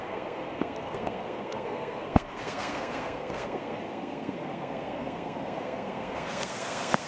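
Steady rushing of a waterfall, duller from about half a second in until near the end, with a few sharp clicks.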